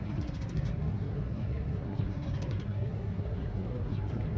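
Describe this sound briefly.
Steady outdoor background noise, heavy in low rumble.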